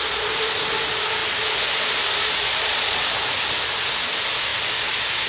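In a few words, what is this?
ambient noise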